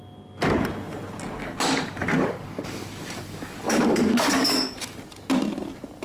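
Irregular knocks, bumps and rustling of someone moving about and handling things, starting suddenly about half a second in after a faint steady hum; the loudest stretch comes in the middle, with a few sharp clicks near the end.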